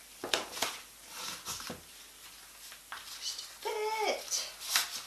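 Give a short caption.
Scattered clicks, taps and scrapes of a spoon and gloved hands working thick soap batter into a lined wooden loaf mould and pressing down the liner.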